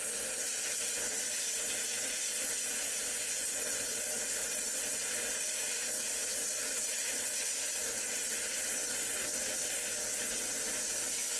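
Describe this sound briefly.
Stationary steam locomotive letting off steam: a steady, loud hiss.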